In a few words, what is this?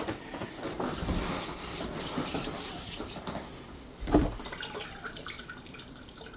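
pouring liquid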